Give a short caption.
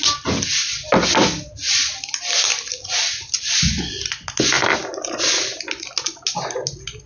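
Rapid scraping and rubbing from hands working small solar floodlight parts against a wooden table.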